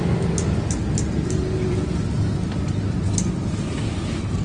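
Low steady rumble of road traffic trailing off after a passing vehicle, with scattered sharp clicks of metal tongs at a charcoal grill.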